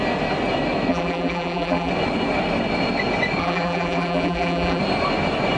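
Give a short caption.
A light-engine consist of diesel-electric freight locomotives, among them a G class, running as it rolls slowly past, with a steady high whine over the engine noise.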